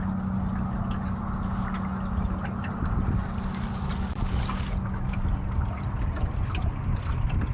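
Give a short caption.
Small boat motor on a jon boat running with a steady low hum, with water trickling and lapping along the hull.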